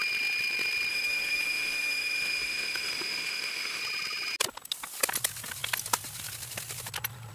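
Anet A8 3D printer running a print, a steady high whine with a fainter, higher tone above it. About halfway through this cuts off and gives way to irregular clicks and taps of parts being handled and fitted by hand, over a low hum.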